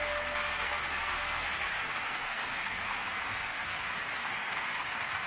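Concert audience applauding, with the accompaniment's last held note dying away about half a second in; the clapping slowly fades.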